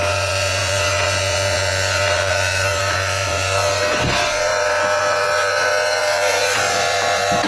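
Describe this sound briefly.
Corded electric hair clippers running with a steady buzz while cutting a fade, with a few faint clicks and taps along the way.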